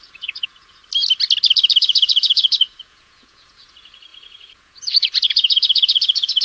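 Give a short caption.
Lesser whitethroat singing.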